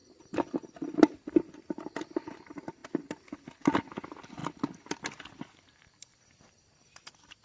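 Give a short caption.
Live fish being picked out of a nylon cast net on wet grass: irregular bursts of rustling, flapping and slapping, with quiet gaps between and a few sharp snaps.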